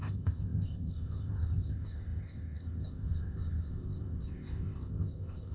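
A bird calling: a long run of short high notes, about four a second, that stops about five seconds in, over a steady low rumble.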